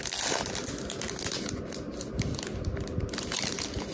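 A trading card pack's wrapper crinkling and tearing open, loudest in the first second and a half, then softer rustling as it is handled.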